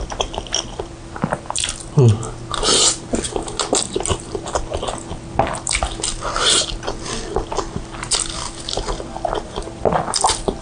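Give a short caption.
A person eating saucy instant noodles close to a clip-on microphone: irregular wet slurps as forkfuls are sucked in, with chewing and mouth sounds between them.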